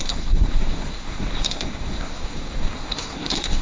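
Sharp little clicks and taps of a wiper arm being handled and fitted onto its pivot at the base of the windshield, in three short clusters about a second and a half apart, over a steady low rumble.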